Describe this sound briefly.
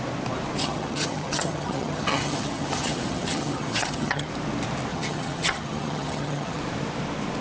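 Kitchen knife slicing through a large Korean radish and knocking on a plastic cutting board: a series of sharp knocks at irregular intervals over a steady kitchen background hum.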